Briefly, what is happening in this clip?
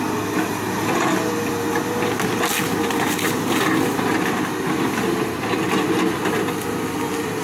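CAT hydraulic excavator's diesel engine running steadily while its bucket breaks and crushes felled tree limbs and trunks. Repeated cracking and splintering of wood sounds over the drone.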